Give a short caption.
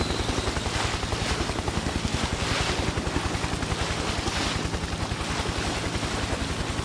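Rushing, surging noise like surf washing in and out.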